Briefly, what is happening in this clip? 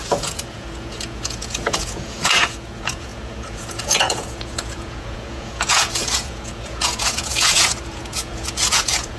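Metal tools and hub parts clinking and knocking as the rear wheel hub and brake dust shield are fitted back on.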